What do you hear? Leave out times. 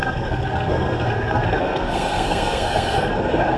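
Underwater bubbling and gurgling of divers' breathing gas, heard through an underwater camera.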